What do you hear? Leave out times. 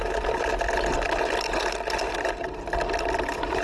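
Mountain bike riding fast down a rough dirt trail: a steady clattering rattle of the bike and its mounted camera over the bumps, with tyres on dirt and a low wind rumble on the microphone.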